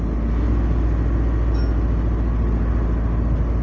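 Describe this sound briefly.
Loud noise inside a moving bus: a steady engine and drivetrain drone mixed with road noise.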